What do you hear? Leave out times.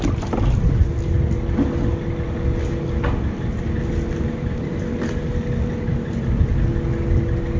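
A wash mitt sloshing in a bucket of soapy water and being wiped over a truck's panels, with scattered splashes and knocks.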